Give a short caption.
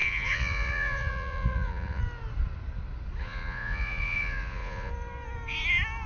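Cats meowing: about four long, drawn-out meows one after another, several sliding down in pitch.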